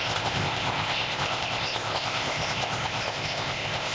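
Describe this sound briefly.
T-34 tank's diesel engine running steadily as the tank drives slowly over cobblestones, with the clatter of its steel tracks.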